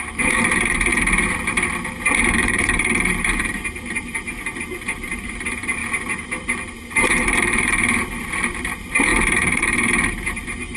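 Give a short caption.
Narrow-gauge steam locomotive standing still, heard from up at the front of the engine.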